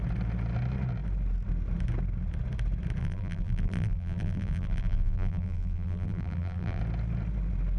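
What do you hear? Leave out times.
ATV engine running steadily as it crawls over slickrock, with a few short knocks and rattles here and there.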